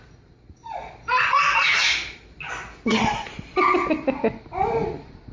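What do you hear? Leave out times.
A baby laughing in three bouts with short pauses between, the last bout the longest.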